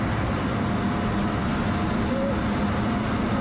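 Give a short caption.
Jet aircraft in flight, heard from inside the cockpit: a steady rushing noise of engine and airflow with a low drone underneath.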